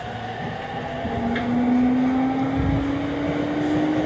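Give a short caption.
Sotetsu 10000 series electric train accelerating: the VVVF inverter, the kind nicknamed the 'ghost inverter', whines and rises slowly in pitch as the train picks up speed.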